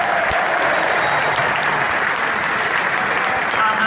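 Large football stadium crowd applauding steadily at full time, a continuous wash of clapping from the stands.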